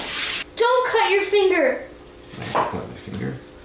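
A high voice sounds briefly about a second in, after a short hiss. Later come a couple of light knife knocks on a cutting board as apples are sliced.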